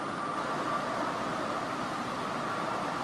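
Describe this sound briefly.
Steady background hum and hiss, like a fan or distant machinery, with no bird calls.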